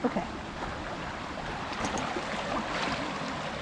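Shallow rocky creek running steadily over stones as a husky wades into the water.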